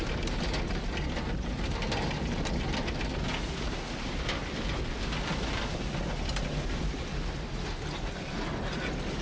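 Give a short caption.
An off-road vehicle's engine running while the vehicle sits in deep water, with water rushing and splashing around it: a steady heavy rumble under a hiss of water. The vehicle is stuck and water is coming in.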